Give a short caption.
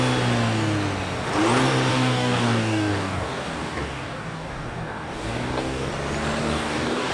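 The 2023 Chevrolet Colorado Z71's 2.7-litre turbocharged inline-four accelerates hard, its note climbing and dropping back through several upshifts of the 8-speed automatic.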